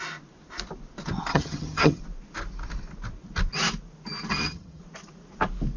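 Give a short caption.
Knocks and clatter of lumber being handled.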